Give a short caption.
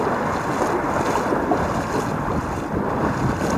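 Steady rush of water flowing over a shallow, rocky river bed, with wind buffeting the microphone.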